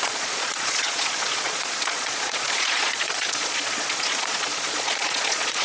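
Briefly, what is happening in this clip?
Plastic and foil food packets rustling and crinkling as they are handled and pulled apart, in irregular crinkles of varying strength.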